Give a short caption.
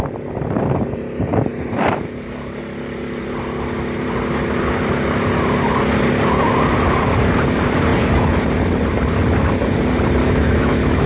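Motorcycle engine running at a steady cruising speed while riding, with a steady engine note and road and wind noise.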